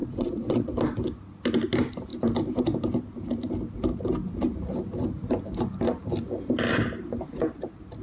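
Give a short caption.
Phillips screwdriver turning small screws inside a plastic toy-robot housing: many light clicks and ticks of metal on screw and plastic.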